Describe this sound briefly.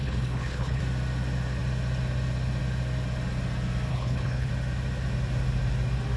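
Diesel engine of a small crawler bulldozer running steadily with a low, even drone while it pushes soil.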